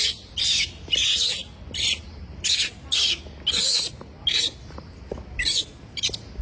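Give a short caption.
Newborn macaque crying: a long run of short, shrill, high-pitched squeals, coming in bursts of several calls with short pauses between.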